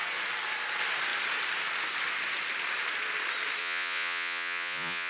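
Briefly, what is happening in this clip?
Audience applauding steadily, gradually getting quieter.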